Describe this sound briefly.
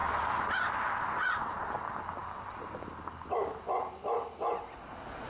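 A bird calling.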